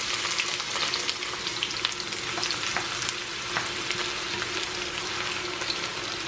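Chopped red onions sizzling and crackling in hot palm oil in a stainless steel pan, stirred with a spatula.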